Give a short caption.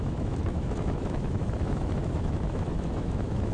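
Steady rush of wind buffeting the microphone over the low rumble of a vehicle under way, heard from on board.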